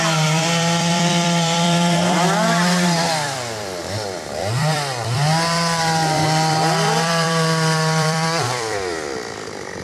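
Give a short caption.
Stihl chainsaw cutting through felled tree logs at full throttle, its engine note held steady under load for long stretches.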